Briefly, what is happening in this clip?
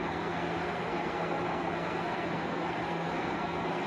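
KiHa 185 series diesel railcar standing with its engine idling: a steady, unchanging drone with a constant low hum.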